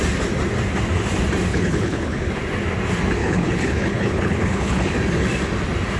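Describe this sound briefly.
Freight cars loaded with trash containers rolling past: a steady noise of steel wheels on the rails with scattered sharp clicks as wheels cross rail joints.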